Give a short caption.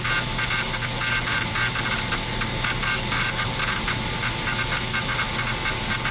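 Ultrasonic cleaner running: a steady high-pitched whine over a fine crackling hiss, with a low hum beneath.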